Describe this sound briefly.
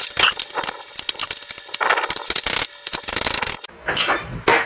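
Small metal tool and fitting clinking and scraping as a fitting is threaded and tightened with a wrench into the top of a steel LPG tank: a rapid run of clicks and rattles.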